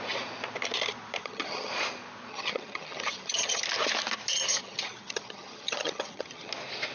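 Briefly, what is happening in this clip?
A socket wrench and extension clicking and clinking against metal parts inside a plastic blender housing, as they are worked on the motor's mounting.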